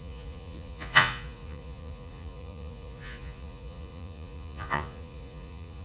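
Anova sous vide precision cooker running with a steady hum as it cooks a steak. Two sharp knocks on a wooden cutting board cut through it, the louder one about half a second in and a softer one about four and a half seconds in.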